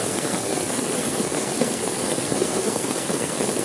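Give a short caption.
Steady heavy rain pattering on a car's windows and roof, heard from inside the cabin.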